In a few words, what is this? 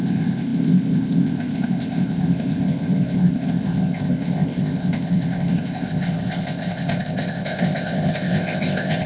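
car engine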